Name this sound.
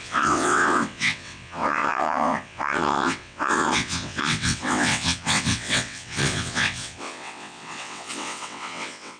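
dog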